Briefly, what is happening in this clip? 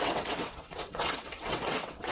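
Plastic instant-ramen packet being crinkled and torn open by hand, a dense crackling rustle that comes and goes.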